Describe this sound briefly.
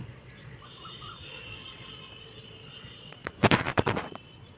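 Small birds chirping and calling in the background, with runs of short quick notes.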